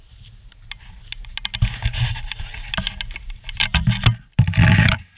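Close handling noise: rustling, scraping and clicking of gear and a backpack being handled near the microphone, with a run of loud bumps and scuffs in the second half.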